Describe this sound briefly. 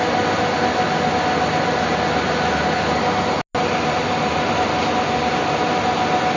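Steady rush of running air-cooled chiller fan machinery, with a constant mid-pitched hum over the noise.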